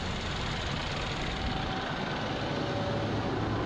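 Freshly rebuilt Cummins ISX inline-six diesel engine idling steadily just after its first start.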